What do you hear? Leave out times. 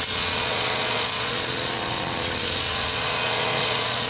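Brushcutter with an Ergo-Schnitt grass-cutting blade, its small engine running steadily at high revs as the blade cuts through long grass.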